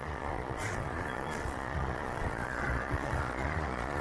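Crows cawing over a steady rush of wind and beach noise on the microphone.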